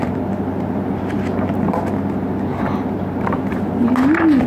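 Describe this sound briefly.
Pages of a paperback book being handled and turned, with soft rustles and small clicks.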